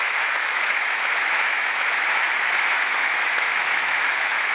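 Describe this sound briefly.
Large arena audience applauding, a dense, steady clapping that holds at full strength throughout.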